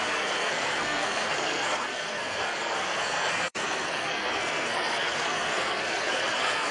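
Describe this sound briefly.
Steady rushing noise of a storm-whipped sea, with waves and surf breaking.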